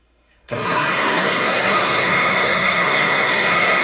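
Electric stand mixer switched on about a second in: its motor starts suddenly and runs at a steady pitch with a whine, mixing whole wheat flour into the wet dough ingredients.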